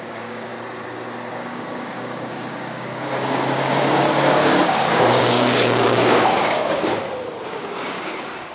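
Scania truck's turbocharged diesel engine growing louder as it approaches, with a turbo whistle over the engine note. It is loudest from about three to six and a half seconds in, then drops in pitch and fades as it passes and drives away.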